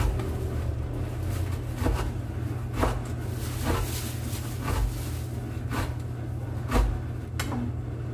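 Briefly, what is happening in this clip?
Kitchen knife chopping fresh kale leaves on a wooden cutting board.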